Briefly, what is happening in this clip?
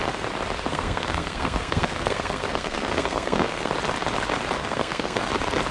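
Steady rain falling on surfaces, an even, dense patter of drops.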